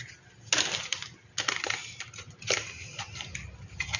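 Small cardboard nail-polish boxes being picked up and shuffled inside a cardboard shipping carton: several short rustles and scrapes of cardboard about a second apart.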